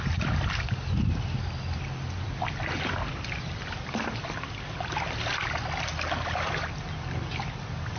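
Water sloshing and splashing in shallow muddy water as hands and legs churn through it, groping in the mud for fish: irregular small splashes, some a little louder, over a low steady rumble.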